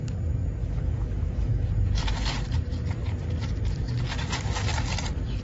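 A hamster rummaging through a bowl of dry food mix (dried vegetable leaves, seeds and puffs), the pieces rustling and crackling. A few faint ticks at first, then a dense run of crackling from about two seconds in until near the end.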